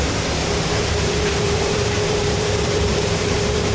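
Steady mechanical hum and rushing noise, with a steady mid-pitched tone that comes in about a second in and holds.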